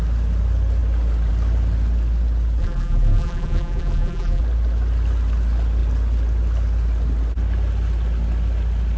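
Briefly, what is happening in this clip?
Steady low rumble of a motorboat's engine running at low speed on the water, with the hiss of water alongside.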